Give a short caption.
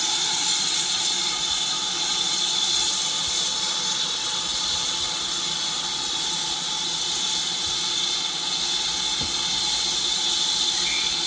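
Steam locomotive standing at the platform with steam escaping in a steady, continuous hiss.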